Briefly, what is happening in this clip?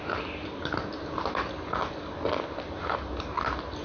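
Crunchy chocolate being bitten and chewed close to the microphone.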